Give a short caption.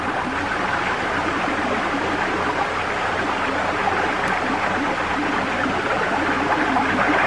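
A river running steadily: an even, continuous rush of water with no distinct events.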